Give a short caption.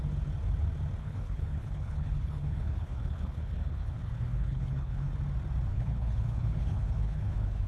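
BMW X5 engine running at low speed as the SUV creeps off a side-slope obstacle and drives away across grass, heard as a low, steady rumble.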